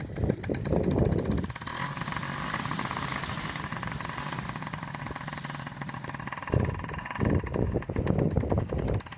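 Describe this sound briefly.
A paramotor (motorised paraglider) engine running, with gusty wind buffeting the microphone.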